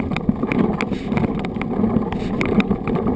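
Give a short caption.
Mountain bike rolling along a gravel dirt road, heard from a handlebar-mounted action camera: a steady rumble of knobby tyres on the loose surface with constant small rattles and clicks.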